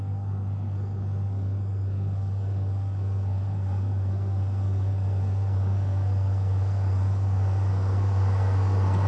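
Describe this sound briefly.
John Deere tractor towing a fertilizer spreader across a field: steady engine noise mixed with the clatter of the spreader's drive belts and chain.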